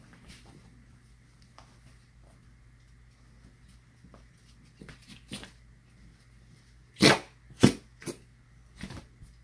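Small dog playing with a plush toy on a bed: soft mouthing and rustling, then two loud, short dog sounds in quick succession about three-quarters of the way in, followed by two fainter ones.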